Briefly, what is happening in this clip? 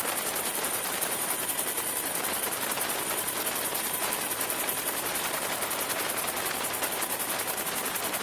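Bell UH-1 Huey helicopter in flight, heard from inside the cabin: steady rotor and turbine noise with a faint high whine over it.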